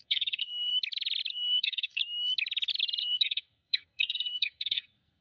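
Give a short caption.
Prenjak (tailorbird) lure-call recording: loud, rapid runs of sharp repeated chirping notes in a noisy chatter.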